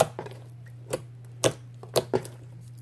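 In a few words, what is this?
slime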